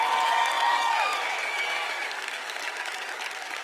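Audience applauding, the applause fading over the few seconds, with a few voices calling out from the crowd in the first second or two.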